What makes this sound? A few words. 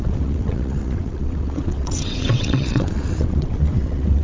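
fishing reel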